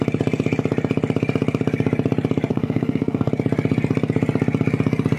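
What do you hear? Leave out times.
A boat's engine running at a steady speed with an even, unchanging hum while the boat is underway.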